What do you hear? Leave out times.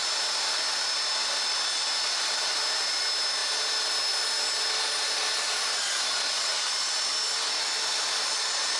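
Table saw running as a 3/4-inch board is fed through it, cutting a rabbet along its length. The sound is steady with a high whine.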